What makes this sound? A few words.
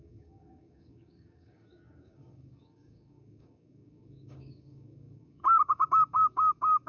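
zebra dove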